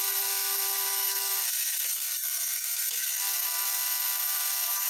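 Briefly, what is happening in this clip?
Milling machine running.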